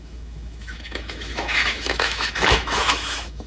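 Page of a large picture book being turned by hand: paper rustling and sliding for about two seconds after a quiet start, with one sharp papery flap about two and a half seconds in.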